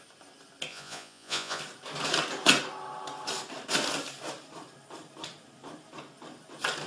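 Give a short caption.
Desktop printer at work.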